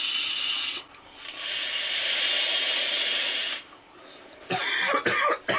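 A long hissing draw of breath and vapour through a Uwell Crown 3 vape tank's airflow, then a longer hissing breath out. Near the end, a few sharp coughs.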